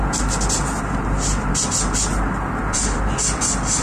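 Felt-tip highlighter marker rubbing on paper in a series of short, quick strokes, faint.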